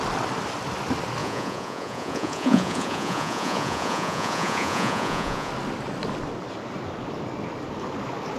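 Sea surf washing against a rocky shore, a steady rushing noise, with one brief sharp sound about two and a half seconds in.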